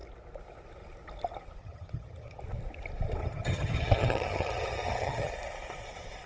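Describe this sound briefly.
Water sloshing and gurgling, heard muffled through a camera held underwater just below the surface, with scattered crackles.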